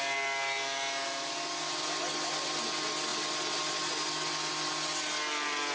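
Electric bench belt sander running, with a piece of wood held against the belt: a steady motor hum and whine under the rasp of sanding wood. The whine fades about a second in and rises again near the end.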